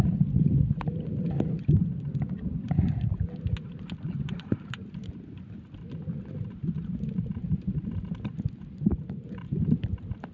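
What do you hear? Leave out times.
Muffled sound picked up by a camera held underwater: an uneven low rumble of moving water, with many short clicks and pops scattered through it.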